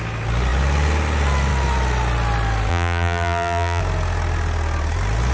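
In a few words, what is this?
vehicle engine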